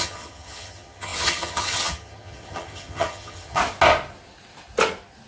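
Metal dough scraper working through bread dough on a kitchen countertop: soft scraping and rustling, then a few sharp knocks, the loudest about three and a half seconds in and another a second later.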